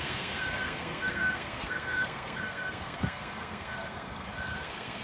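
A vehicle reversing alarm beeping steadily at about one and a half beeps a second, over a low rumble. There is one short thud about two and a half seconds in.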